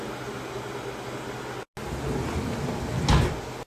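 Steady low background hum, then after a cut about two seconds in, handling noise and a drawer sliding shut with one loud thud a little after three seconds in.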